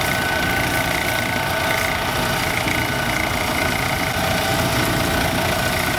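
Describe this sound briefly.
Electric motor of a homemade lapidary drum sander running steadily, spinning an expandable rubber drum with a fine 9-micron diamond belt while a chrysocolla nugget is pressed against it for the final polish. The sound is a steady whine of several held tones over an even hiss.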